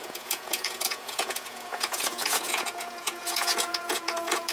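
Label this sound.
orbital sander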